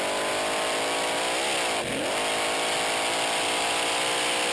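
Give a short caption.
Front-engine dragster's engine heard close up, idling loudly and steadily.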